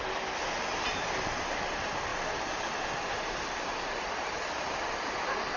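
Steady rolling noise of the Train à Vapeur des Cévennes' coaches on the rails, heard from an open carriage: an even rush with no clear beat.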